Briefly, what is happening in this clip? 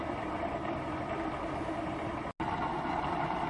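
Small home-built gamma Stirling engine running steadily, a continuous mechanical whirr from its flywheel, connecting rods and pistons.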